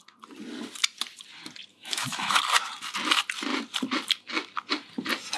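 Close-miked chewing of crunchy white-chocolate-coated cereal loops: a run of irregular crunches, thicker from about two seconds in.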